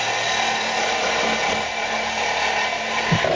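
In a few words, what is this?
reciprocating saw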